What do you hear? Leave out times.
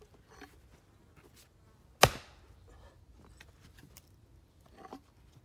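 An axe blow splitting a black locust firewood round.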